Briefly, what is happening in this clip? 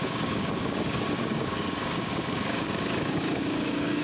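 Motorcycle engine running as the bike rides along, mixed with steady wind rushing over the phone's microphone.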